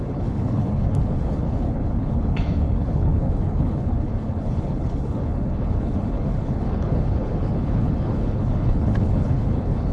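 Steady low road and engine rumble of a car driving, heard inside the cabin, with a few faint ticks.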